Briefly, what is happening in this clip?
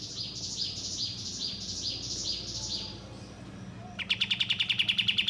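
Caged kapas tembak (a bulbul) singing.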